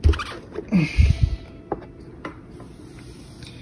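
Handling noise as an electric guitar is turned over: a few soft thumps and knocks in the first second and a half, then a few small clicks and faint scrapes.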